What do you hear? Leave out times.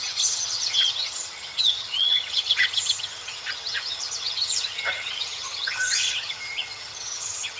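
Birds calling and singing: short upslurred chirps and fast trills, one after another, some notes sharp and loud.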